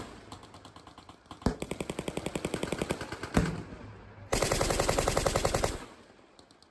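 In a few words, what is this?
machine gun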